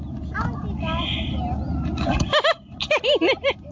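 Low rumble of wind buffeting a phone microphone, then a person laughing and exclaiming during the last second and a half.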